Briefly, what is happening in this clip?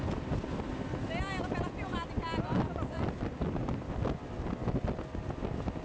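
Speedboat engine running steadily under way on the river, with wind buffeting the microphone.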